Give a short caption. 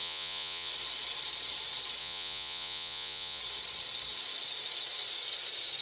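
Magic Scale Modelling light-and-sound kit running a 1/32 scale Mosquito's twin propeller motors, with simulated engine sound from its small speakers: a steady, high-pitched whirr that holds level throughout.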